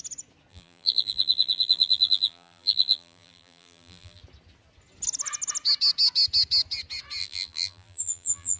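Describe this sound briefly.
Kolibri ninja (konin) singing.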